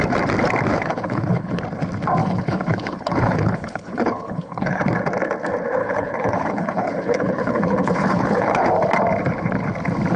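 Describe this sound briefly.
Mountain bike rolling over a rocky, leaf-strewn dirt trail: a steady, loud noise of the knobby tyre on the ground and the bike rattling, picked up by a camera mounted at the suspension fork.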